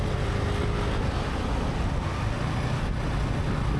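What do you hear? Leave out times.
Yamaha XSR155's single-cylinder engine running through its stock exhaust on the move, its note rising and falling with the throttle and gear changes.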